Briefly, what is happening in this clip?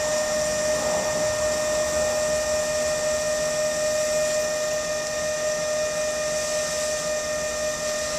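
Electric pottery wheel motor running with a steady hum and whine while wet clay is worked on the wheel head.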